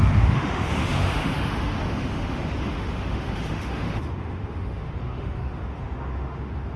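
Wind buffeting a phone microphone outdoors: an uneven low rumble over a steady hiss of street ambience, the hiss thinning out about four seconds in.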